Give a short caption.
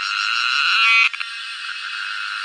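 Cicada singing.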